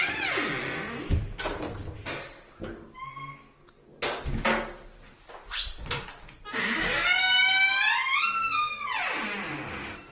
Fundação Serralves, Museu, Porto, Portugal - Architectural art installation
Moving through an art installation erected from many old doors by Polish artist Monika Sosnowska (* 1976)
Área Metropolitana do Porto, Norte, Portugal, 24 March 2015